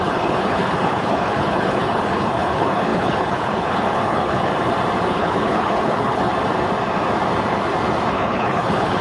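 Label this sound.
butane torch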